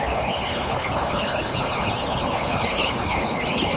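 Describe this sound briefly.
Songbirds singing in overlapping bouts of quick chirping notes, over a steady rush of outdoor background noise.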